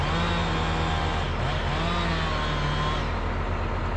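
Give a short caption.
Diesel forestry machines running steadily.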